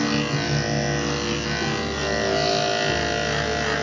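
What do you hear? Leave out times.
Corded electric dog grooming clipper running steadily as it shaves through a matted coat, its hum shifting slightly in pitch as the blade works through the mats.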